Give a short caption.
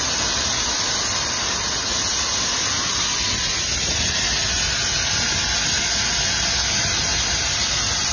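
Steady, unbroken steam hiss on the footplate of the NGG11 narrow gauge Garratt steam locomotive under way, over a low running rumble.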